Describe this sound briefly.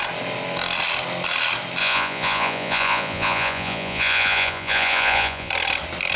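Wood being turned on a small tabletop lathe (BenKit lathe module).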